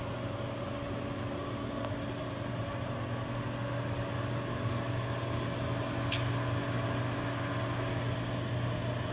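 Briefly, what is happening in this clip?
Cyclematic CTL-618EVS toolroom lathe running steadily, a machine hum with a whine and a few faint clicks.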